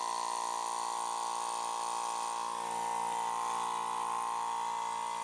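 Electric upright air compressor switched on, its motor and pump starting at once and running loud and steady, building tank pressure for a pneumatic stapler. It stops abruptly near the end.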